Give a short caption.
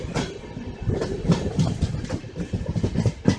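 Passenger train running on the ghat line.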